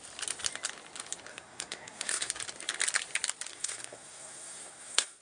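Small packet's wrapping crinkling and crackling as it is handled and opened, with one sharp snap about four and a half seconds in.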